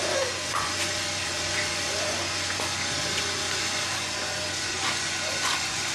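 Puppies scuffling and tugging at a fleece toy, their claws clicking and scraping on the hard floor, with one sharp click about half a second in. A steady low hum runs underneath.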